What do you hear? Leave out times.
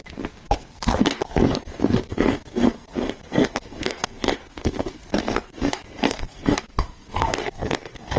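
A person biting and chewing shortbread cookies coated in wet clay paste: a dense, steady run of crisp crunches.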